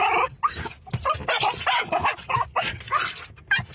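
A dog barking, many short barks in quick succession.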